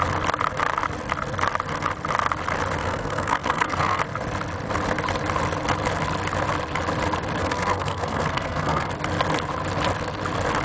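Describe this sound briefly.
Steady riding noise from a bike-mounted camera: rumble of the tyres and mount vibration, with occasional sharp knocks from bumps.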